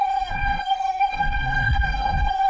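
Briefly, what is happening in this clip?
Federal Signal 2001-130 electromechanical outdoor warning siren sounding a loud, steady single tone as a tornado warning alert, its pitch holding level throughout.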